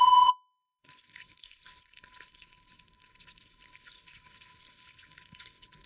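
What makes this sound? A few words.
frying oil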